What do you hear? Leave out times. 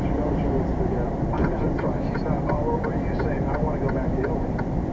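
Vehicle cabin drone from a dashcam while cruising on a highway.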